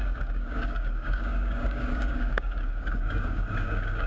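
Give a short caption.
Holden Torana dirt-track open sedan racing, its engine heard from inside the cockpit, the pitch rising and falling as the driver goes on and off the throttle.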